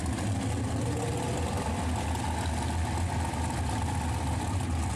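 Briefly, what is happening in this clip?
Drag racing engines. Short throttle blips come first.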